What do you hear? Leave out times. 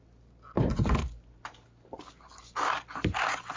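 Plastic bagging and release film being peeled off a carbon fiber part and crumpled.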